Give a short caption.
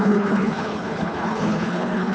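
A pack of four-cylinder speedway sedans racing on a dirt oval, several engines running at once, their pitch rising and falling as the drivers get on and off the throttle through the turns.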